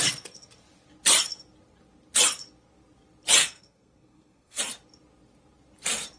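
A kitten making short, sharp, breathy huffs, six in a row about a second apart.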